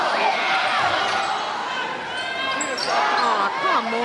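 Basketball game sounds in a gymnasium: a ball bouncing on the hardwood court amid players' movement, with crowd voices throughout.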